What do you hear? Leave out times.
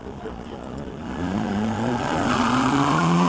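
Mk4 Ford Escort accelerating hard away from a standing start.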